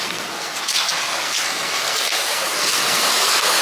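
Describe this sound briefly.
Sea surf washing onto the beach, a steady rushing that swells and eases, with wind on the microphone and a few short ticks.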